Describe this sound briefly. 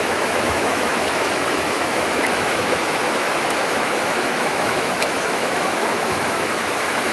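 Shallow, rocky stream rushing steadily over stones in small rapids.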